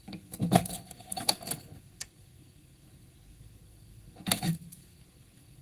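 A ring of metal keys jangling while a key is worked into a TEST/RESET key switch, with a run of sharp metallic clicks over the first couple of seconds. A second short burst of jangling and clicks comes about four and a half seconds in.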